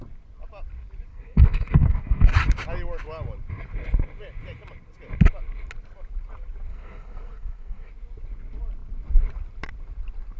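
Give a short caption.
Rubbing and handling noise from a camera harnessed to a dog's back, with scattered sharp knocks.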